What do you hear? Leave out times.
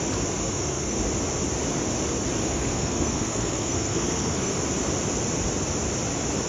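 A steady high-pitched insect chorus drones without a break over a low rushing wash of sea and wind noise.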